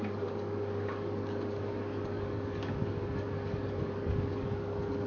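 Eudora Luftikus washer-dryer running: a steady hum with a constant whine over it and a few faint clicks.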